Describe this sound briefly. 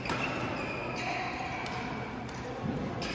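Badminton rally: rackets smacking a shuttlecock back and forth.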